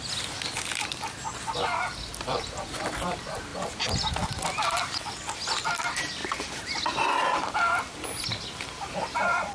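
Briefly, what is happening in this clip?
Chickens clucking.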